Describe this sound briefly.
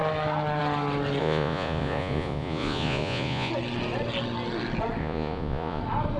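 Piston engine and propeller of an aerobatic biplane built on the Pitts Special, running hard through a manoeuvre.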